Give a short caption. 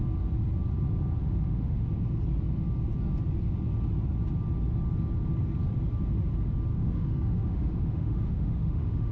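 Steady cabin noise inside a Boeing 777-300ER on descent: a deep rumble of its GE90 engines and rushing airflow, with a faint steady whine over it.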